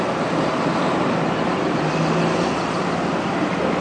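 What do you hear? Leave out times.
Twin turboprop engines of a Beechcraft 1900D running at the far end of the runway, heard from a distance as a steady even hiss with a faint low hum.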